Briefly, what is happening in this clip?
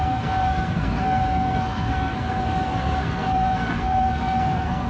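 Low rumble of a boat underway on the water.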